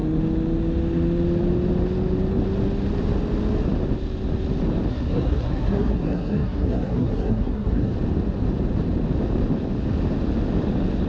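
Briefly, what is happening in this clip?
Suzuki GSX-S750 inline-four motorcycle engine with an IXRACE aftermarket exhaust, running on the road under heavy wind noise on the microphone.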